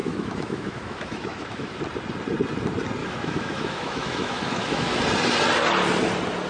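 Wind noise on the microphone of a moving bicycle, with a motorcycle engine growing louder as it approaches, passing close about five and a half seconds in, then fading.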